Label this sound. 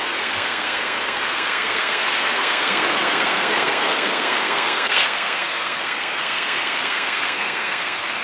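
surf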